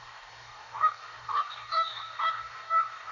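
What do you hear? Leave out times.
A flock of geese honking in long rapid runs, with short pauses between the runs.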